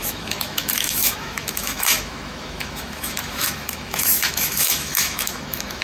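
Paper wrapping rustling and crinkling in the hands as a thin cord is wound and pulled tight around a bouquet's paper-wrapped stems, with scattered sharp clicks. The loudest click comes about two seconds in.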